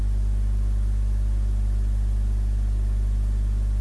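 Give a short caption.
Steady low electrical hum in the recording, with a few faint clicks of a computer mouse scattered through it.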